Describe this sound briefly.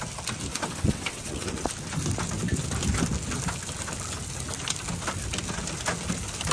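Heavy thunderstorm rain coming down hard, a steady dense hiss full of sharp pattering hits. Several short low rumbles break through.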